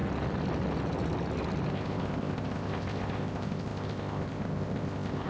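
Propeller engines of B-29 Superfortress bombers running steadily, a dense, even noise with a heavy low rumble.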